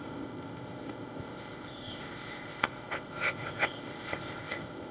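A few short, down-slurred bird chirps spaced through a quiet outdoor background with a faint steady hum, broken about two and a half seconds in by three sharp clicks in close succession, the first the loudest.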